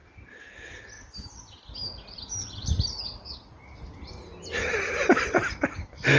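Small garden birds chirping faintly, with a few thin falling whistles. Near the end comes a loud patch of rustling and clicks close to the microphone.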